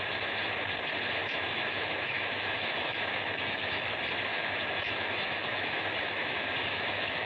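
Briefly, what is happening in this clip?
Steady rain falling, a continuous even hiss with a few faint ticks of drops.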